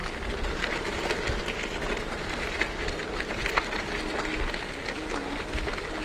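Bicycle tyres rolling over a crushed-gravel trail, a steady crackle of many small clicks from the stones, with low wind rumble on the microphone.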